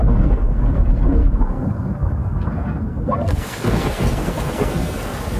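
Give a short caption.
Film soundtrack of a storm: heavy rain with deep thunder-like rumbling.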